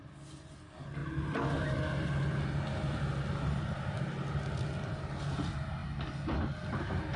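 Kobelco excavator's diesel engine rising from a low idle to a steady working run about half a second in, with two sharp knocks from the bucket striking the hillside, one just under one and a half seconds in and one near the end.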